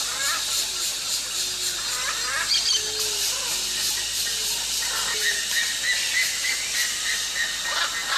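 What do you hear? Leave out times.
Red-and-green macaws calling.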